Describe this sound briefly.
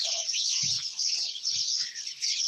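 Small birds chirping and twittering continuously in a dense chorus.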